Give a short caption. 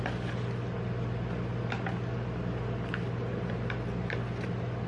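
Steady hum of an ice-cream-roll machine's refrigeration unit running under the frozen cold plate, with scattered crinkles and clicks as an instant noodle cup's paper lid is peeled off and its plastic seasoning sachets are handled.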